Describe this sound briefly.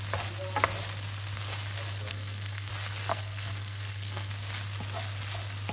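Diced onions sizzling in oil in a nonstick frying pan while a wooden spoon scrapes and knocks against the pan.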